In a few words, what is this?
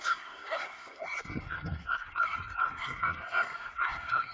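dog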